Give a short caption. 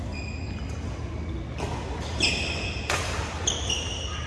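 Badminton rally in an echoing sports hall: sharp racket strikes on the shuttlecock scattered throughout, short high squeaks of court shoes on the floor, and voices in the background.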